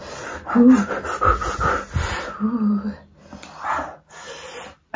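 Heavy, wheezing breaths and gasps in short bursts, with brief vocal noises between them, from people reacting to the burn of spicy ramen.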